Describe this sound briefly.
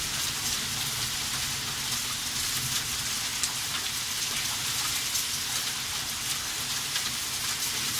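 Heavy rain and hail pelting a garden: a dense, steady hiss full of small ticks of impacts.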